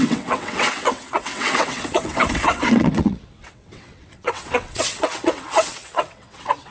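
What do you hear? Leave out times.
A flock of chickens clucking in busy bursts, with a few short lulls.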